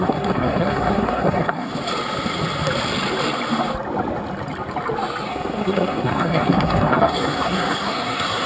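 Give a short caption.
Scuba regulator breathing heard through a GoPro underwater housing.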